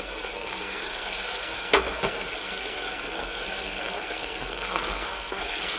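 Keema, pea and potato curry sizzling in an aluminium pressure cooker as water is poured in and stirred with a metal spatula. Two sharp knocks come about two seconds in.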